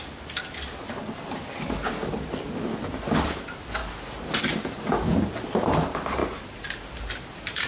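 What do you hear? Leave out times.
A cardboard box being handled and opened with a snap-off box cutter: scattered clicks, scrapes and rustles of cardboard and tape.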